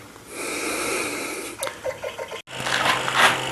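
Soft breathy noise close to the microphone, like a person exhaling, then a brief break and a low steady hum.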